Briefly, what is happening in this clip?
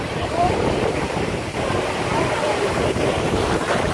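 Small waves washing onto a sandy shore, with wind buffeting the microphone, and faint indistinct voices in the background.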